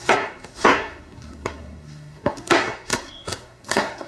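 Kitchen knife rough-chopping an onion on a cutting board: a slow, uneven run of sharp chops, each a knock of the blade on the board.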